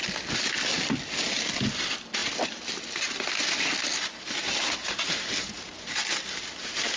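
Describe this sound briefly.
Plastic packaging crinkling and rustling as hands rummage through a bag and unwrap parts, a dense crackle of many small crinkles.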